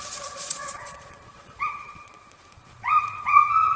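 Deer hounds baying. A long drawn-out howl fades out over the first second, a short bay comes about two seconds in, and two louder bays follow near the end.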